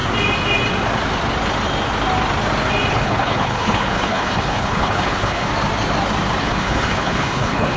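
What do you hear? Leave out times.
Busy street traffic: the steady engine and road noise of passing motorbikes, cars and a bus, with a few short horn toots.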